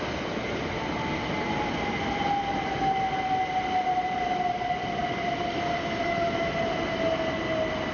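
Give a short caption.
Southeastern Class 375 Electrostar electric multiple unit slowing into the platform: the traction motor whine falls steadily in pitch as it brakes, over steady high electrical whines and the running noise of the wheels on the rails.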